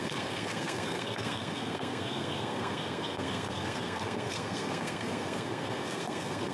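Scattered sharp clicks and rustles of a fresh vine being pulled and wrapped around wooden stakes, the loudest click about a second in. Behind it, a steady forest hiss and a high chirp repeating about three times a second, pausing for a few seconds mid-way.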